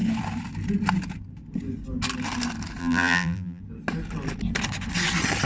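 Rustling and scraping of objects handled close to the phone's microphone, in three bursts.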